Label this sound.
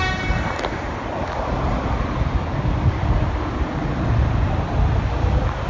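electric train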